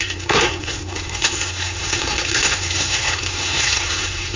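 Plastic packaging crinkling and tearing, with scattered light clicks and a sharp tap about half a second in, as a fresh 100-count pack of card supplies is opened.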